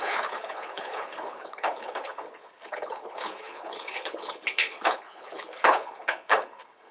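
Irregular metal clicking and rattling as a new water heater heating element is fitted and turned into the tank's element port with an element socket, with a few sharper clicks near the end.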